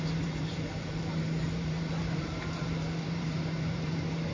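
Boeing 737-800 cabin noise while taxiing onto the runway: the CFM56-7B jet engines running at low thrust as a steady hum with one constant low tone, heard through the cabin.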